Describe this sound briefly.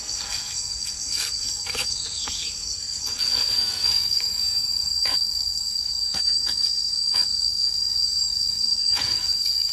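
Shovel blade chopping and scraping into compact dry soil.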